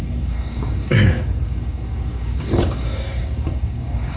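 Insects trilling steadily at one high pitch, with a dull thump about a second in and a lighter knock near three seconds.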